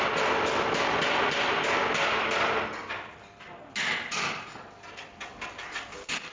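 Rapid metal-on-metal hammering and clanging on a sheet-steel concrete mixer drum, loud and dense for about three seconds. A second burst comes about three and a half seconds in, followed by scattered knocks.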